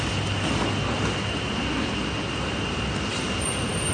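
Steady low rumble of city street noise, with a faint steady high-pitched whine above it.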